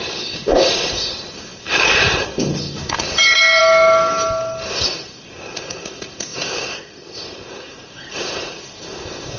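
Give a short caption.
Footsteps and handling knocks while walking across a tiled rooftop.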